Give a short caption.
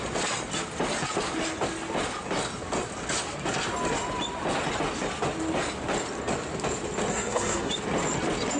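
Grand Canyon Railway passenger coaches rolling slowly past as the train departs: steel wheels clicking over the rail joints.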